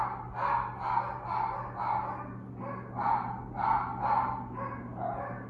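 An animal calling over and over in short harsh calls, about two a second, keeping up the whole time.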